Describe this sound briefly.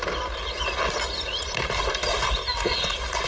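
Many irregular clicks and knocks over a steady background, with a few louder knocks and scattered short high chirps.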